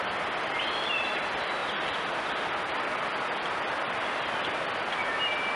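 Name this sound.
outdoor ambience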